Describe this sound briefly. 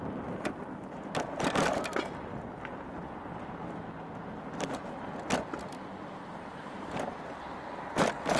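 Steady road and traffic noise heard from a moving e-bike in city streets.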